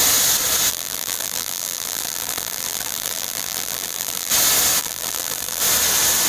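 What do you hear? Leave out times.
Helicopter turbine engine running with the helicopter parked on the ground: a steady high whine with the rotor's rush beneath it, level and unchanging.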